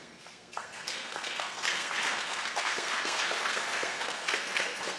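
Audience applauding, starting about a second in and building to steady clapping.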